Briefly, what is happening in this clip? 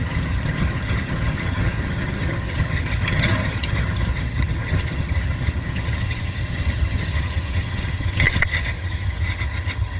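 Bicycle tyres rumbling over brick paving, with wind buffeting the microphone of a chest-mounted action camera. Sharp clicks and rattles from the bike come a few times.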